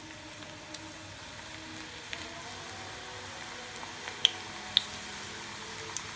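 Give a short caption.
Onion pakoda batter sizzling in hot oil as it is deep-fried, the frying growing steadily louder, with a few sharp pops.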